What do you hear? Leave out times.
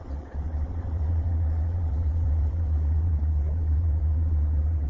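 A passenger ferry under way: the steady drone of its engines under heavy wind rumble on the microphone, out on the open deck.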